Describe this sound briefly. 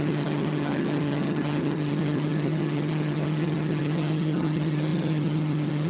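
Passenger speedboat's engines droning over rushing water and wind.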